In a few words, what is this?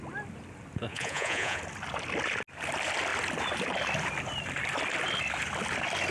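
water splashing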